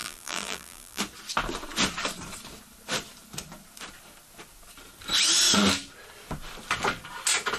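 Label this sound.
power drill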